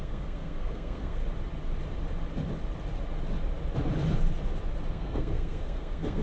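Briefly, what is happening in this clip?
Cabin running sound of a JR Hokkaido 721 series electric multiple unit under way: a steady low rumble of wheels on rail.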